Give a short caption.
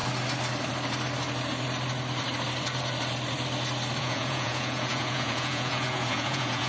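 Swaraj tractor's diesel engine running steadily under the load of a PTO-driven super seeder working paddy stubble.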